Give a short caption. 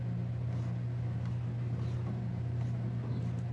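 Lathe running with a steady hum while a hand die in a two-handled die stock cuts an 8 TPI thread onto a 1-inch steel bar turning in the chuck. A few sharp metallic clicks and clinks sound now and then.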